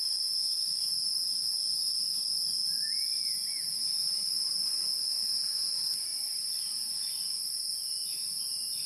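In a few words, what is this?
insects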